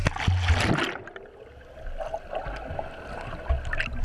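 Pool water splashing as an action camera is plunged under the surface, then a muffled, dull underwater sound of moving water, with splashing again as it comes back up near the end.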